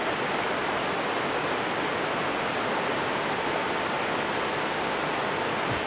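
Steady, even hiss of background noise on the studio sound, with a faint thin tone in the second half.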